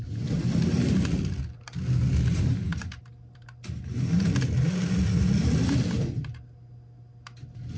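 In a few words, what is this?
RC car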